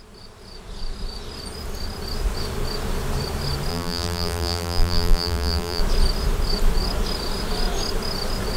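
A cricket chirping steadily in short high-pitched pulses, about four a second, over faint outdoor ambience with a low rumble. The sound fades in after about a second of silence.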